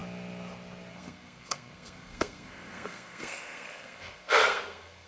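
A low hum fades out in the first second or so, then two light clicks. About four and a half seconds in comes a short, sharp exhale, a sigh.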